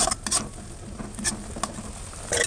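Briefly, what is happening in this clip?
Metal spatula scraping and stirring ground chili spice paste as it fries in oil in a metal wok, with a light sizzle underneath.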